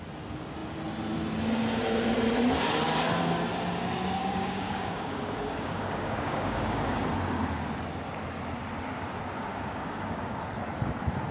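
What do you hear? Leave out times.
Street traffic: a motor vehicle passes close by.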